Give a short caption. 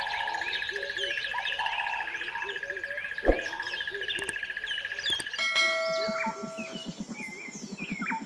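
A chorus of birds chirping and singing, many short overlapping calls over a steady high trill.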